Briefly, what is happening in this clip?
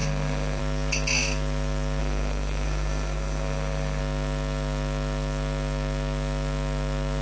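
Steady electrical mains hum with a stack of evenly spaced overtones.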